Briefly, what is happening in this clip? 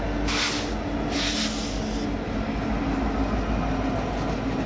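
A locomotive idles with a low rumble and a steady whine.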